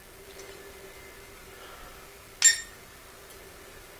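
Near quiet with a faint steady hum, broken about two-thirds of the way in by a single sharp click with a brief high beep: a gimbal-tilt button being pressed on the Syma X500 drone's controls.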